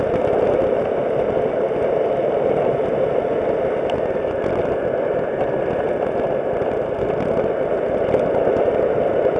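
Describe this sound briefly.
Aprilia SportCity scooter running at a steady road speed, its engine drone mixed with road noise as picked up by a dashcam.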